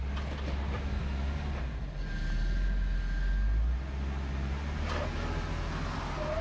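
Jeep Wrangler JKU Rubicon's engine running at a slow rock crawl, a steady low rumble, with two brief knocks or scrapes, one about half a second in and one near the end.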